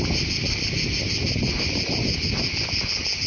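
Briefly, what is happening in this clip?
A steady, dense chorus of insects chirring high in pitch, with gusts of wind buffeting the microphone now and then.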